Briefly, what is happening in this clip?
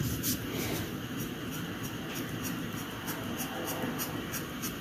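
Graphite pencil shading on drawing paper, faint.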